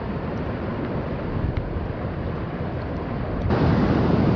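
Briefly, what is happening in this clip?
Wind buffeting the microphone, a steady rumbling rush with no other clear sound.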